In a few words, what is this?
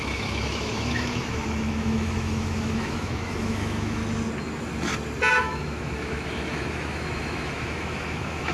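excavator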